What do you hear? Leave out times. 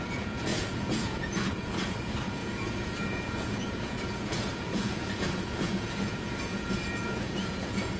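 Union Pacific coal train's hopper cars rolling past: a steady rumble with a running clatter of wheels clicking over the rail joints. Faint high steady squeals from the wheels come and go.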